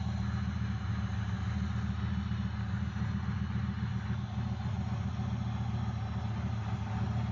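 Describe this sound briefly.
Turbocharged Chevrolet LT1 V8 idling steadily, a continuous low engine drone with a fine rapid pulse.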